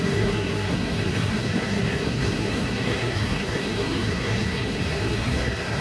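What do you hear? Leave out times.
Freight train of covered hopper cars rolling past on steel rails: a steady wheel-on-rail rumble with clickety-clack over the rail joints and a thin, steady wheel squeal.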